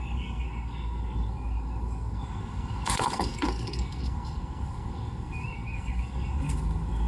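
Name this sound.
slingshot impact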